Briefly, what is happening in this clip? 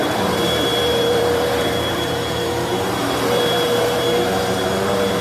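Hoover upright vacuum cleaner running continuously on carpet. It gives a steady motor whine over a rushing roar, with small, slow rises and falls in pitch as it is pushed back and forth.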